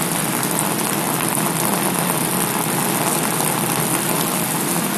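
Steady hiss and patter of water from a garden-hose spray falling on an inflatable vinyl water slide, over the constant drone of the inflatable's electric blower.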